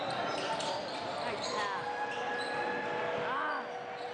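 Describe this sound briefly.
Live basketball game sound in a gym: a ball bouncing on the hardwood court, sneakers squeaking as players run, and voices of players and spectators echoing in the hall.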